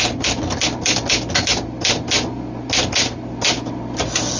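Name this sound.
typewriter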